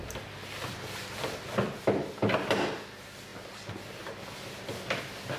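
Plastic retaining clips of a 2011 Chevy Silverado 1500 interior door panel popping loose as the panel is pulled from the door: a quick run of four sharp snaps and knocks about one and a half seconds in, and one more near the end.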